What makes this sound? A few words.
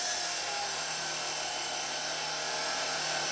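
chop saw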